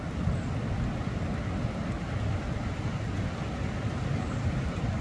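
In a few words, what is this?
wind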